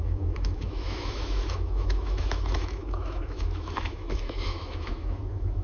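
Plastic sleeve pages of a trading-card binder being turned by hand: faint crinkling and rustling of plastic in two short stretches, with scattered small clicks and taps.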